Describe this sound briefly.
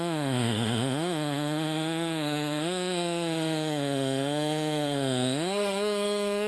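Two-stroke chainsaw cutting through a tulip poplar trunk.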